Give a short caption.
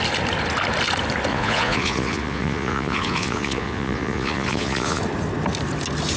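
Bare feet wading in shallow river water, splashing and sloshing, with a few sharp clicks, over a steady hiss.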